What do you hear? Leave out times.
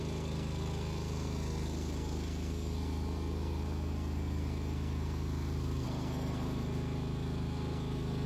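Montoya belt-driven piston air compressor (T-04/8 pump) powered by a 5 HP FAW electric motor, running on a test run.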